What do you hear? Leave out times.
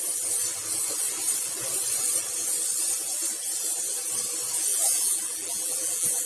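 Gravity-feed spray gun hissing as compressed air atomises paint onto a car's front bumper: a continuous high hiss that swells and eases slightly with the spray passes.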